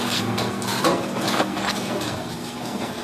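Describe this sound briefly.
Chamberlain Whisper Drive belt-drive garage door opener raising a sectional garage door: a steady motor hum under an uneven clatter of the door moving along its steel tracks.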